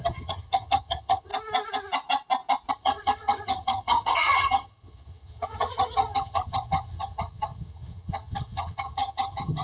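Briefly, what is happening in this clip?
Chickens clucking in a fast, steady run of short clucks.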